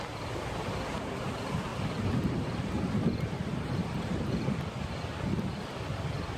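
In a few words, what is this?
rain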